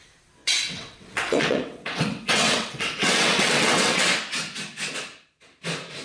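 Power wrench run in a series of short, separate bursts, the longest about a second, zipping out the transmission crossmember bolts.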